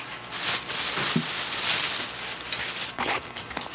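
Aluminium foil and a plastic bag crinkling and rustling in handling, with a sharp bump near the end.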